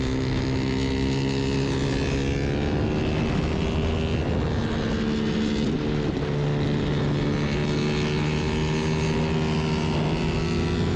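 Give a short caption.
Sport motorcycle engine heard from on board at track pace over wind rush.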